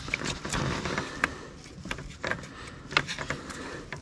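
Scattered faint plastic clicks and light knocks from hands working the downstream oxygen sensor's wiring connector and its clip, seating the plug.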